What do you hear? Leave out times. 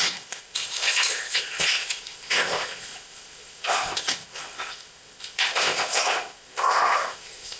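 Hands opening a toy car's plastic blister pack on its cardboard backing card: irregular crackling and clicking of the plastic and card, with brief pauses.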